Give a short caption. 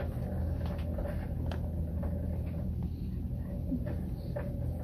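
A cat purring while being stroked: a steady low rumble, with a few faint clicks of handling over it.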